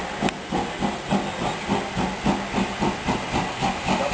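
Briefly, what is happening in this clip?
Steam locomotive working under steam.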